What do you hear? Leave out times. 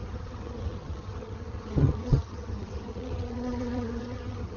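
Many honeybees buzzing at a hive entrance in a steady hum.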